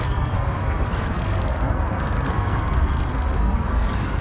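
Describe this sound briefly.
Spinning reel clicking in irregular ticks while a hooked bream is played on light tackle, over a steady low rumble.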